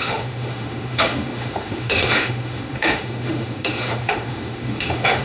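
A spatula scraping and stirring a mushroom, sweet corn and spring onion sauté around a black kadai, about one stroke a second, over a faint sizzle.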